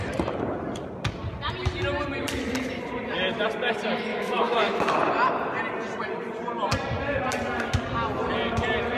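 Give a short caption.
A practice ball bouncing on a sports-hall floor and knocking into wicketkeeping gloves a few times.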